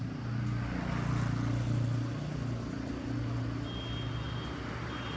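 Steady low hum of an engine running, under a noisy outdoor background, with two brief high steady tones near the end.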